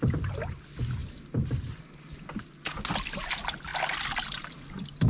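Shallow muddy water splashing and sloshing as a man wades and works a net down against the bank, with irregular dull knocks and a louder thump near the end.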